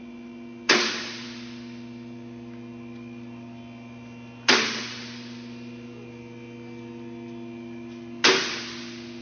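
Two-post vehicle lift raising an SUV: a steady electric hum from the lift's pump motor, with three sharp metallic clanks about four seconds apart, each ringing out briefly, as the safety locks catch on the way up.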